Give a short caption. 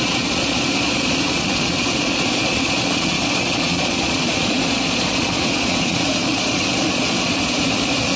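Horizontal band sawmill running and cutting through a log on its trolley carriage.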